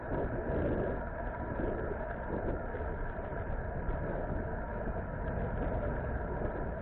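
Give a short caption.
Road and wind noise picked up by a camera on a moving folding bike, with motor-vehicle rumble from traffic.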